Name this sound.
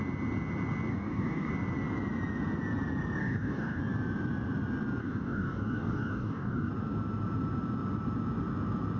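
jet engine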